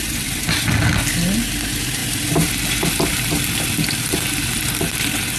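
Chopped onion sizzling in hot oil in a nonstick frying pan, with a wooden spatula knocking and scraping against the pan as it is stirred. A sharp knock comes just after the start and a louder stretch of stirring about half a second in, then scattered taps over the steady sizzle.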